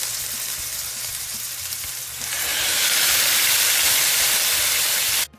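Strips of sirloin steak sizzling in hot coconut oil and bacon grease in a frying pan as they are added, the hiss growing louder about halfway through, then cutting off abruptly near the end.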